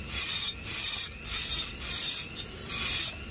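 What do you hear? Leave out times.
Rasping strokes of a hand tool worked back and forth over a motorcycle's aluminium crankcase, flattening a welded repair.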